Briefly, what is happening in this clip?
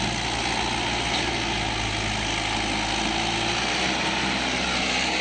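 Swaraj 843 XM tractor's diesel engine working hard under heavy load, revving up and down as it drags a loaded sand trailer through deep mud.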